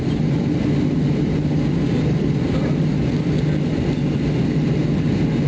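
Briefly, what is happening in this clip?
Steady hum of a Boeing 737-400's CFM56-3 jet engines at low idle power, heard from inside the cabin, with no spool-up.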